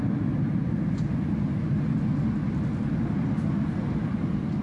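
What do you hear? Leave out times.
Running noise of a Bombardier Class 345 electric train heard inside the carriage.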